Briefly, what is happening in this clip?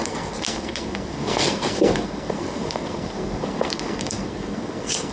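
Hairdressing scissors snipping through short hair held between the fingers: a string of quiet, sharp snips at an irregular pace.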